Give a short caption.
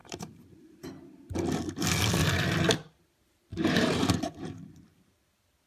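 Hot Wheels Snap Rides Boneshaker die-cast toy car rolled back and forth across a wooden tabletop.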